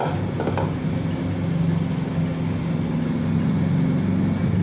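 A knock of metal on the aluminium pot as the onions go in, another lighter one, then a steady hiss of chopped onions frying in hot oil over a low hum.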